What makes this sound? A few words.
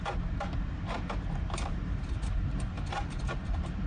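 screw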